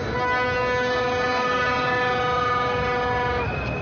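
A horn sounding one long steady note for about three seconds, over the noise of a large crowd; another, higher note starts near the end.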